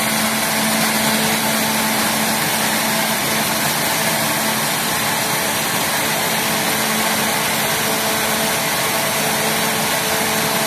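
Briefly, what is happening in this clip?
Supersnow fan snow gun running: a steady hum from the machine under a loud, even hiss of water and air spraying from its nozzle ring.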